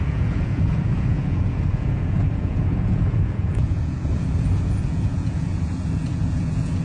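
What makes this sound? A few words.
car interior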